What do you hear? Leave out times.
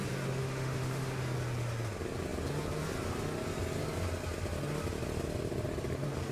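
Snowmobile engines running at riding speed over a broad hiss, the pitch wavering up and down with the throttle.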